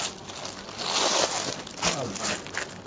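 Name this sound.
plastic bag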